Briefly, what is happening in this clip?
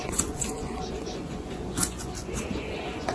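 Guinea pigs chewing raw carrot and lettuce: faint, irregular crisp crunching clicks.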